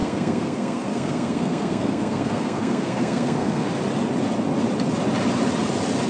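Fire engine running its pump at a fire, a steady noisy drone with a hiss that brightens a little about five seconds in.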